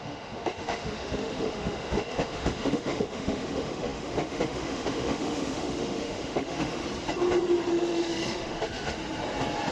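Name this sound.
train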